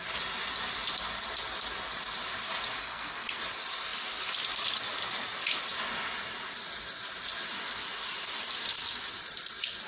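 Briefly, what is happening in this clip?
Kitchen tap on a shower-spray setting running steadily, the spray splashing over hands and a wet piece of fabric and down into the sink, with many small spatters. The water is rinsing water-soluble stabiliser film out of machine-stitched lace.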